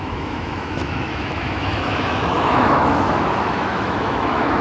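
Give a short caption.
Road traffic on a multi-lane expressway.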